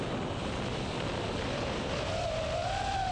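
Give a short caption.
FPV quadcopter's motors and propellers whining over a rush of wind, the pitch rising and falling with the throttle.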